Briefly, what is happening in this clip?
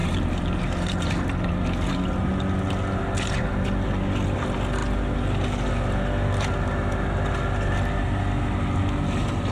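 Boat's outboard motor running steadily, with occasional short clicks and knocks as fish are handled in a plastic cooler.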